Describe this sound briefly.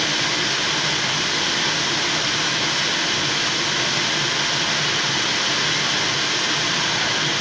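Electric air blower keeping an inflatable mechanical-bull ring inflated, running with a steady, even drone.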